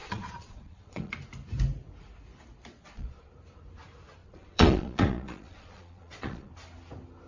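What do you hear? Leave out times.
White built-in wardrobe doors with lever handles being opened.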